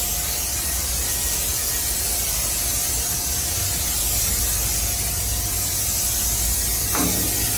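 Aerosol can of Pam canola cooking spray hissing steadily as it coats metal smoker grates, with one short knock near the end.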